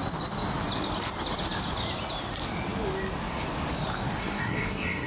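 Small songbird singing in quick, high trills through the first half, with a few fainter, lower chirps near the end, over a steady background hiss.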